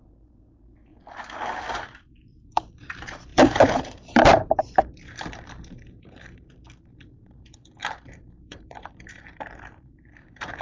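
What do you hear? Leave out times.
Irregular crinkling and rustling of a plastic bag of grapes being handled, in separate bursts.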